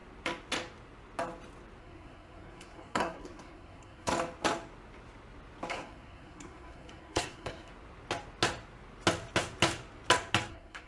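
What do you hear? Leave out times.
Hollow PVC pipes and elbow fittings clacking against each other and the floor as the crossed pipes are handled and folded on their centre bolt.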